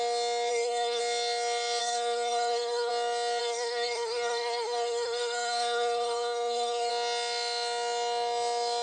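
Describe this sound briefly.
ACA Cyclone 125 outdoor tornado warning siren sounding its steady alert signal.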